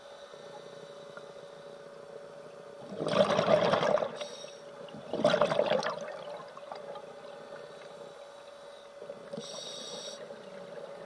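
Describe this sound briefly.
Scuba diver's regulator breathing: four loud bursts of exhaled bubbles.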